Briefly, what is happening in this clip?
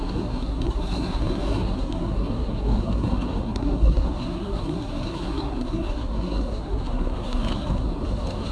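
A car driving at expressway speed, a steady rumble of tyres and engine mixed with the noise of strong typhoon wind.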